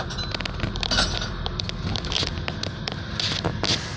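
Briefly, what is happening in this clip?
Inside a slowly moving vehicle.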